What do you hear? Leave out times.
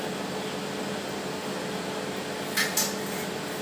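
IFB 23BC4 convection microwave oven running with a steady hum.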